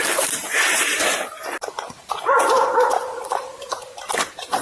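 A wild boar rooting in dry leaf litter: crunching and rustling for the first second and a half. About halfway through comes a quick run of about four short whining calls from an animal, and a single sharp snap follows near the end.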